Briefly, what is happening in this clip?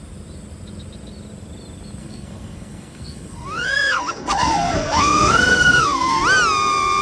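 Scattered bird calls over a low outdoor rumble.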